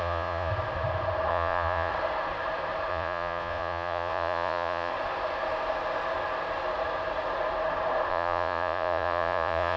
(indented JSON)
{
  "date": "2011-10-17 08:12:00",
  "description": "Brussels, Tunnel Louise with contact microphones",
  "latitude": "50.84",
  "longitude": "4.35",
  "altitude": "71",
  "timezone": "Europe/Brussels"
}